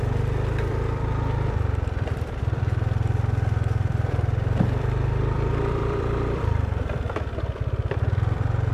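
Moped engine running under throttle on a rough dirt track, easing off briefly twice, with scattered light clicks and knocks. At the very end the throttle closes and the engine drops toward idle.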